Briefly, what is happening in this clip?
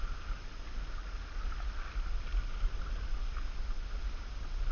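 Wind buffeting the microphone with a steady low rumble, over choppy lake water splashing and lapping against a canoe as it is paddled.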